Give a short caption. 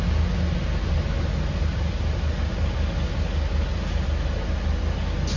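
Alexander Dennis Enviro400H City hybrid double-decker bus heard from inside the cabin while driving: a steady low rumble of drivetrain and road noise.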